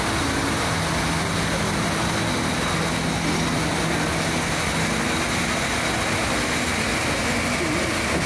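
Steady rushing hiss of a large fountain's water spray falling onto a lake, with a faint low hum under it through the first half.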